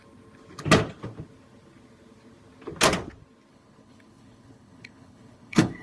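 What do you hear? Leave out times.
Power tailgate lock actuator (a Pop & Lock on a 2018 Toyota Tundra) clunking as the tailgate is locked and unlocked repeatedly from the factory key-fob remote, with small clicks from the fob's buttons. The clicks come one at a time at irregular gaps, some in quick runs of two or three, and show that the lock is wired correctly and responding to the remote.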